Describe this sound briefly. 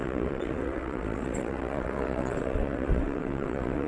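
Road traffic on a city street: cars and taxis passing one after another, each swelling and fading over a steady low rumble.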